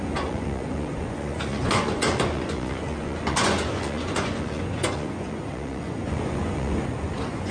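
Irregular metal knocks and rattles from a steel cattle crush, the loudest about one and a half and three seconds in, over a steady low rumble.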